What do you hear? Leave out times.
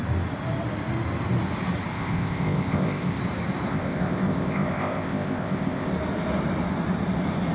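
Vienna U6 light-rail train running along the tracks: a loud, steady rail rumble with a faint motor whine that rises and falls.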